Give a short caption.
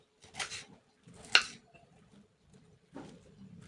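Kitchen knife chopping bilimbi fruit on a wooden cutting board: about ten irregular sharp chops and taps of the blade against the board.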